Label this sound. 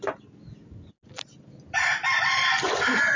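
rooster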